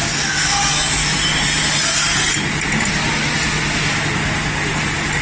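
Automatic melamine tray polishing machine running: a steady motor hum under a wide hiss from the polishing heads grinding the tray edges. The upper part of the hiss falls away a little under two and a half seconds in.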